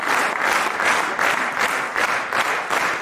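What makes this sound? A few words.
applause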